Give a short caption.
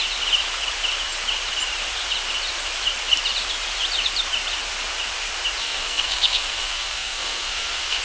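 Small songbirds chirping and twittering in a near-constant stream of short high calls, over a steady outdoor hiss.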